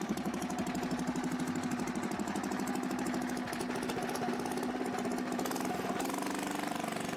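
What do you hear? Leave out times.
A Mega Moto 80 minibike's small single-cylinder engine running with a rapid, even firing beat.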